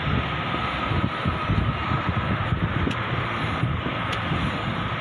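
Steady road and wind noise from a moving vehicle, with wind buffeting the microphone in an uneven low rumble and a thin steady whine above.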